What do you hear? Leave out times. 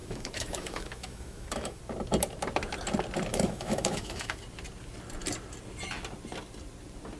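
Irregular small clicks, ticks and metal rattles of a tower CPU cooler being unscrewed and worked loose from a motherboard, in scattered clusters.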